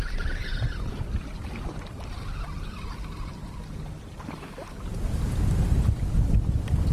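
Wind buffeting the microphone over open ocean, with the sea washing around a kayak. The wind eases about four seconds in, then gusts up again.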